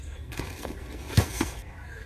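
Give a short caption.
Cardboard-and-plastic die-cast car display boxes being handled and moved on a store shelf: a few sharp knocks.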